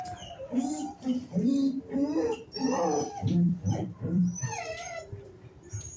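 Kennelled shelter dogs whining and yowling: a run of short calls that rise and fall in pitch, louder in the middle.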